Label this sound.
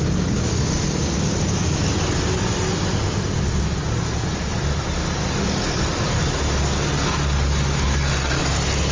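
traffic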